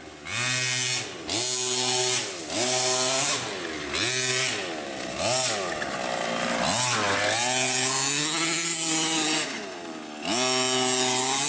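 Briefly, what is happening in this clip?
Small two-stroke engine of a gas-powered MCD radio-controlled car revving up and down over and over, dropping back to idle between bursts of throttle.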